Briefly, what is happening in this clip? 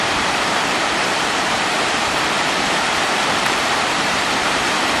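The Ganga (Bhagirathi) river rushing over the boulders of its gorge, a steady, unbroken sound of running water.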